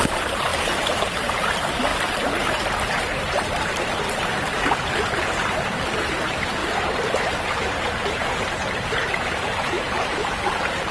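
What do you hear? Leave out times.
Small creek water rushing steadily over a shallow riffle.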